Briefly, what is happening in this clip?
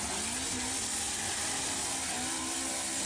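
Off-road buggy engine revving hard under load, its pitch climbing and dropping again and again as it churns through mud.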